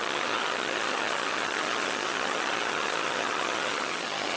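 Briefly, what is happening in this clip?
Iguazu Falls: the loud, steady rush of a huge volume of falling water, without a break.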